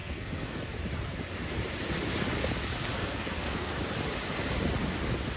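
Ocean surf breaking and washing over rocks, with wind buffeting the microphone. The hiss of the surf grows louder about one and a half seconds in.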